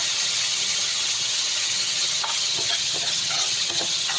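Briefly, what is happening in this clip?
A spatula stirring split lentils in a wok: grains rattling and the spatula scraping the pan, over a steady sizzling hiss as the lentils toast.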